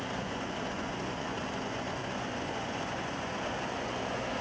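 Diesel engine of a Manitou telehandler running steadily as it drives slowly past, with one steady droning note over a constant rumble.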